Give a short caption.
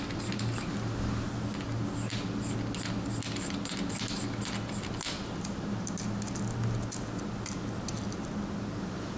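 Small precision screwdriver backing out the T4 screw that holds an HTC One M9's main board down: scattered light clicks and ticks at uneven intervals.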